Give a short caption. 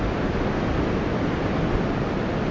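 Heavy Pacific surf breaking along a sandy beach: a loud, steady wash of crashing waves.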